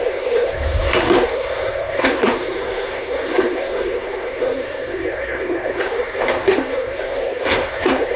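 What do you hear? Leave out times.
Paratha frying in desi ghee on an iron tava, with a steady low sizzle and scattered sharp clicks as a steel spoon taps and scrapes against the griddle.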